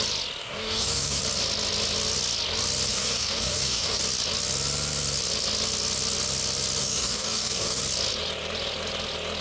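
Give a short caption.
Petrol brush cutter running, revving up and down again and again as it cuts weeds, with a hiss from the cutting head.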